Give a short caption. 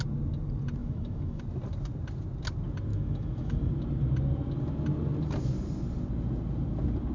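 Car engine and tyre noise heard inside the cabin while driving at low speed.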